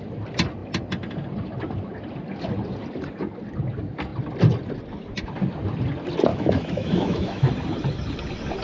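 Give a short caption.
Wind buffeting the microphone and water lapping against a small fishing boat, with a handful of short, sharp knocks on the boat.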